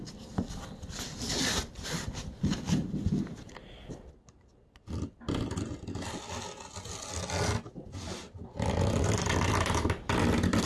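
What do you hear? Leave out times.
X-Acto craft knife cutting and scraping through canvas fabric along a wooden frame's edge.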